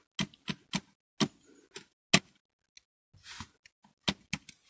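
Scattered small clicks and taps of a die-cast toy lorry, a Corgi Major Bedford machinery carrier, being handled and its moving parts worked, about nine in all, with a soft brief rustle midway.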